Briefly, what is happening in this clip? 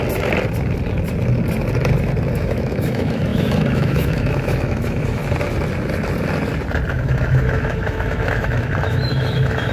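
Small battery-powered DC motor of a cardboard toy truck running steadily while its plastic wheels roll over rough concrete, with a continuous whirr and many small clicks and rattles from the wheels and grit.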